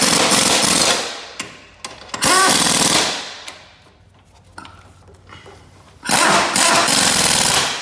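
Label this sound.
impact wrench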